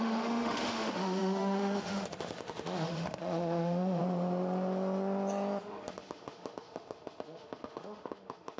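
Toyota Celica GT-Four rally car accelerating hard through the gears, its engine note climbing and dropping at each gear change, with a brief burst of popping exhaust about two seconds in. About six seconds in it lifts off, and the exhaust pops and crackles in a rapid string of bangs on the overrun. Near the end a second car's engine comes in low and steady.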